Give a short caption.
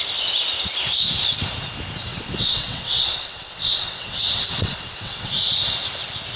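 Woodland birds chirping and singing, a steady run of short high chirps, with a couple of sharp clicks.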